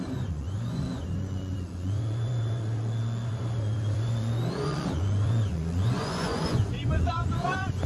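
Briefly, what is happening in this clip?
Supercharged mini jet boat engines running hard through river rapids, with rushing water and spray. The engine pitch rises and falls over the waves.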